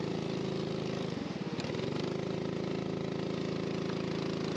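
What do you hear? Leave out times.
Racing kart engine running at speed, heard onboard.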